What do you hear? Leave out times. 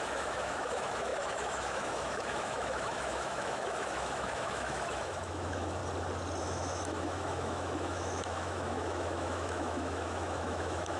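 Mountain river flowing: a steady rush of running water.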